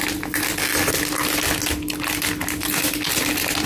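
Crinkling of a Magnum ice-cream bar's foil wrapper being handled, a run of irregular crackles, over a faint steady hum.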